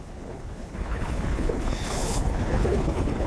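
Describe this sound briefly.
Wind buffeting the microphone over sea water lapping around a drifting small boat. It grows slowly louder.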